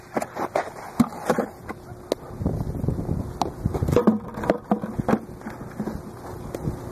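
Scattered sharp knocks and scuffs of a softball drill: quick footwork on infield dirt, a softball caught in a leather glove and dropped into a plastic bucket, with a faint steady hum underneath.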